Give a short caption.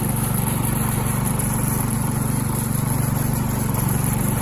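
Homemade radio-controlled lawn mower driving over gravel, its 24 V gear motors fed through a BTS7960 driver board under a load test: a steady mechanical hum.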